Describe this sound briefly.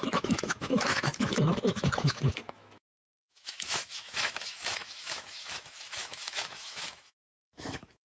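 A stack of paper banknotes thumbed through by hand, a quick run of dry rustling flicks. Before it comes a separate, louder stretch of rapid irregular clicks and crackles.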